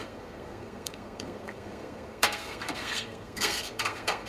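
Metal spoon clinking and scraping against a small cast-iron skillet while mussel meats are pushed into place: a few light ticks, a sharp clink about two and a half seconds in, then a cluster of clinks near the end.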